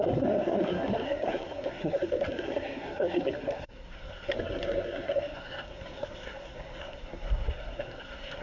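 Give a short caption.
Muffled gurgling and sloshing water, swelling and easing, with a few low thumps.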